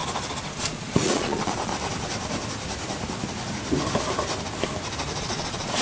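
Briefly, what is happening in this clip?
Mechanical pencil scratching over sketchbook paper as shading is laid into a drawing: a faint, steady scratch with a few sharper strokes.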